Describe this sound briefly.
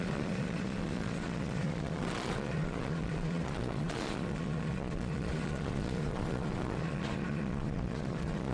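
Snowmobile engine running at speed, a loud steady drone whose pitch dips and rises a few times as the throttle changes.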